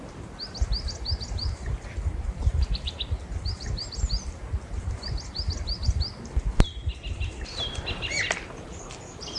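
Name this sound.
bird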